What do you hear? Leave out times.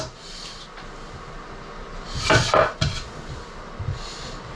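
Knocks and clatter of wood and tools being handled, in three short bursts.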